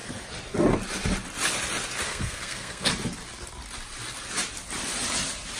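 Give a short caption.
Plastic wrapping and cardboard packaging being handled: irregular crinkling and rustling with scattered scrapes and light knocks as the packed items are lifted out of the box.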